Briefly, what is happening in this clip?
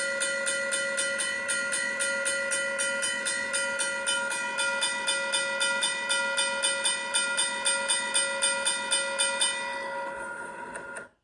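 Railroad crossing bell ringing steadily.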